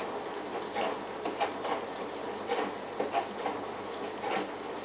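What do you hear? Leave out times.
Bosch Logixx WAS32461 front-loading washing machine in its pre-wash, the drum turning a mini load through water.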